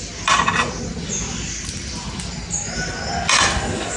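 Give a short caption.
A metal spoon knocking and scraping against a white serving pan while scooping rice.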